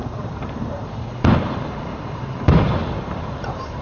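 Two aerial firework shells bursting, two sharp bangs a little over a second apart, each trailing off over about a second.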